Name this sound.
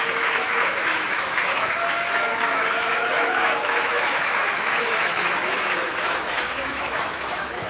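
applause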